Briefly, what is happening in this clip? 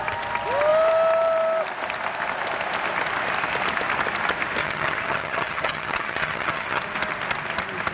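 Large arena crowd applauding and cheering, a dense patter of many hands clapping.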